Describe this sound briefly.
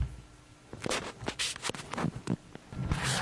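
Scattered light clicks and taps of small plastic parts being handled: a plastic squeeze dropper knocking against a plastic candy-kit tray.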